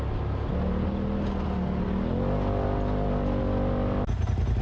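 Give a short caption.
Side-by-side UTV engine running on a sandy trail.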